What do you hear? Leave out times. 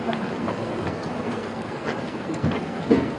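Handling noise from a handheld wireless microphone being passed from one person to another: low rubbing and faint scattered knocks.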